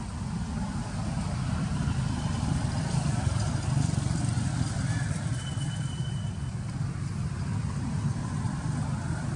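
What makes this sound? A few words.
rumble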